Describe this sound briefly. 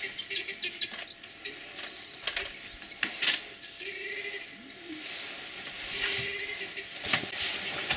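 Birds calling in several short bursts of rapid, high notes, with a few sharp clicks in between.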